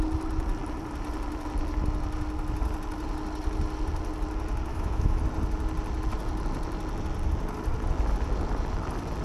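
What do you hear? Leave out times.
Teverun Blade GT II electric scooter riding along.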